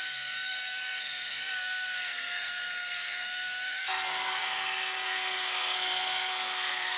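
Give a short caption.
Power drill spinning a foam polishing pad with rubbing compound against a plastic headlight lens, the final polishing step of a headlight restoration.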